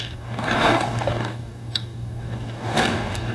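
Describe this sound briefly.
Dry oat cereal poured from a cardboard box into a bowl on a kitchen scale, the pieces rattling into the bowl in several pours.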